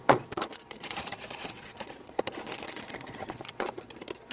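Scattered small clicks and taps of circuit boards in a metal enclosure being handled and worked loose by hand, with two sharper clicks right at the start.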